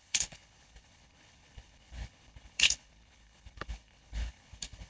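Scattered clicks and light knocks as the plastic case halves and parts of a dismantled Merlin Gerin miniature circuit breaker are handled, with a few sharper clicks about half a second, three seconds and five seconds in.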